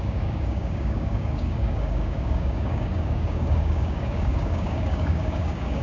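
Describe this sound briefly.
Hitachi escalator running, a steady low mechanical rumble of its moving steps and drive, heard from on board the escalator.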